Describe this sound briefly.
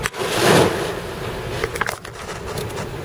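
Inside a truck cab with the engine running and the windscreen wipers sweeping, with scattered clicks and taps.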